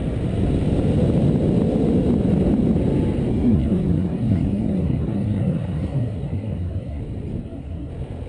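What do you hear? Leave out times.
Nissan Navara D22 4x4 driving slowly along a dirt bush track, heard from an externally mounted camera.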